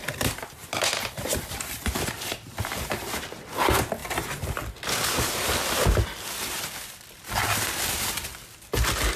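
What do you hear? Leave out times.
Scissors cutting packing tape on a cardboard shipping box, with tape tearing and cardboard rustling, scraping and knocking as the flaps are pulled open.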